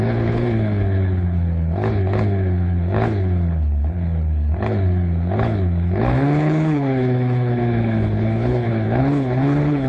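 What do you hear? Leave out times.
Off-road single-cylinder engine running hard on a dirt trail, its pitch rising and falling continuously with throttle and gear changes.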